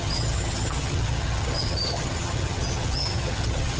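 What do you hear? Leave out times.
Small birds chirping over and over against a steady hush of gently flowing creek water.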